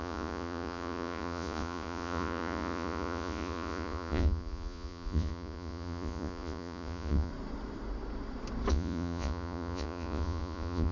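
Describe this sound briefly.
Car engine and low cabin rumble heard from inside a slowly maneuvering car, with a few sharp clicks.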